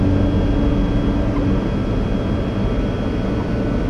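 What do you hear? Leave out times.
Boeing 737-200's Pratt & Whitney JT8D jet engine in reverse thrust on landing rollout, heard from the cabin: a loud rumble with a high whine falling in pitch as the engine spools down.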